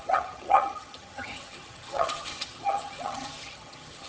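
A dog barking in a string of short, sharp barks, the loudest about three-quarters of a second in.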